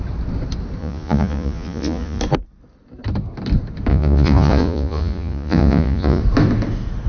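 Irregular knocks and thunks of kayak paddles against the hull and the corrugated metal culvert wall, echoing inside the pipe.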